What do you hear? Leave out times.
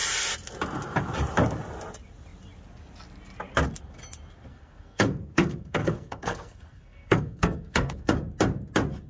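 Oxy-fuel cutting torch cutting through rusty steel.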